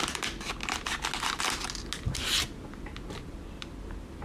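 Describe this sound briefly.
Plastic wrappers of 2020 Panini Mosaic Football cello packs crinkling in irregular bursts as they are handled and snipped with scissors.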